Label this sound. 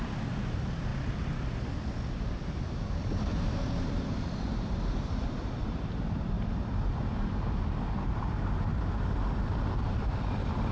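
traffic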